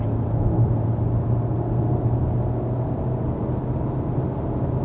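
Car engine drone and tyre and road noise heard from inside the cabin as the car accelerates down a straight, the low engine note held steady.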